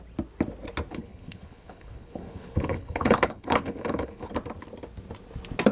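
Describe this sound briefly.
Scattered clicks, taps and rustles of hands and diagonal cutters working a pipe clamp and the plastic water-line fitting off a Dometic 310 RV toilet's water valve.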